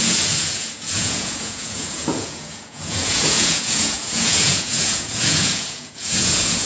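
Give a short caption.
Paint roller on an extension pole rolling wet paint onto a wall.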